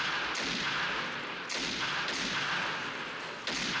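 Water splashing heavily, with sudden loud splashes every second or so and a continuous hiss of churning water between them.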